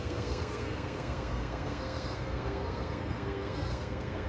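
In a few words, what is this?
room tone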